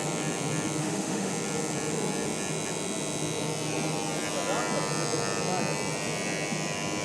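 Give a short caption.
Handheld mains-powered vibrating engraver buzzing steadily as its tip etches into an acrylic sheet; the tip is driven straight from the 50 Hz mains, so moving it too fast makes the line skip.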